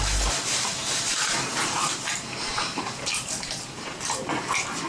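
Close-miked chewing and mouth clicks of a person eating a bite of cheesy chicken quesadilla, a few short wet smacks spaced about a second apart.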